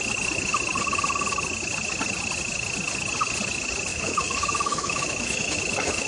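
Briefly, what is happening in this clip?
Outdoor insect chorus.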